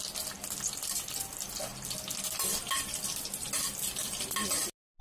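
Mustard seeds, urad dal and chana dal frying in hot oil in a pan, sizzling with scattered crackling clicks as a metal spoon stirs them. The sizzle cuts off suddenly near the end.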